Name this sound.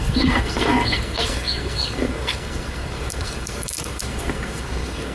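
vegetable trimming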